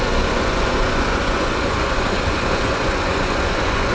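Harley-Davidson Pan America's V-twin engine running steadily at about 60 mph, mixed with wind and road noise.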